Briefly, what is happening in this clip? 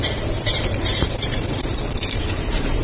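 Kitchen utensils clinking and scraping against a cooking pot.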